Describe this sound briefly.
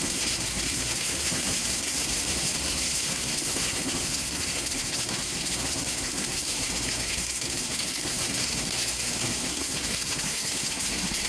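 Electric arc welding.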